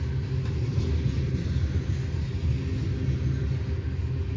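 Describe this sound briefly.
Loaded covered hopper cars rolling slowly past on the rails, over the steady low drone of GE diesel locomotives working under load.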